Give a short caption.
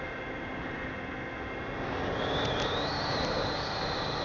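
Wind rushing over a camera mounted on the nose of a foam RC plane in flight, with the plane's motor giving a high steady whine.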